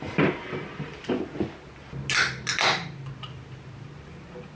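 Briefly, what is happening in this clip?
Ceramic plate, fork and drink can being handled on a table: a string of sharp knocks and clinks of tableware.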